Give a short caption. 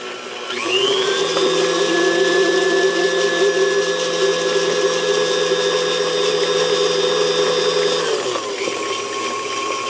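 Electric stand mixer creaming an egg into butter-and-sugar batter.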